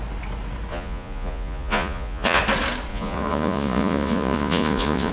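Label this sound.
running water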